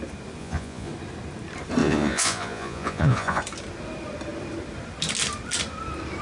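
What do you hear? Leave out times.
Light handling noises of food being plated on a foil-lined tray.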